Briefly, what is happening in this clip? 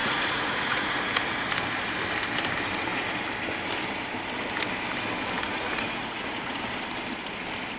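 HO-scale model train, Burlington Northern and Montana Rail Link diesel locomotives pulling hopper cars, rolling past close by: a steady rolling noise of wheels on rails with a high whine.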